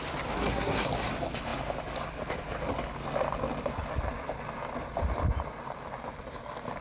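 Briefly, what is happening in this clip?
Mahindra Thar SUV driving slowly over a rough, stony track, its engine running.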